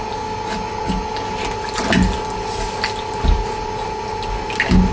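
Wooden spoon stirring a wet, soupy mixture in a metal pot, with short scrapes or knocks against the pot about two seconds in and again near the end. A steady hum runs underneath.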